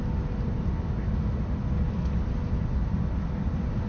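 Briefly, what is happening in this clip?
Airbus A350-900's Rolls-Royce Trent XWB engines heard from inside the cabin: a low rumble.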